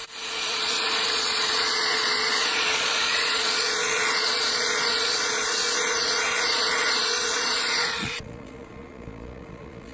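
Air rushing through a thin nozzle cleaning the pins of a CPU socket: a steady hiss with a constant motor whine underneath, cutting off about a second and a half before the end.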